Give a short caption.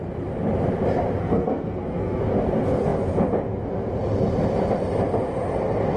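Interior running sound of a JR West 321 series electric train, taken in the motor car with Toshiba traction equipment.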